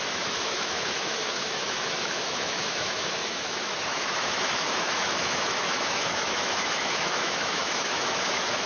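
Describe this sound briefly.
Steady rush of water pouring over a low weir step and churning through a small stone channel; its level and tone shift a few times.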